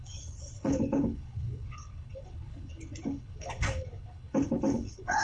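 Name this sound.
rooster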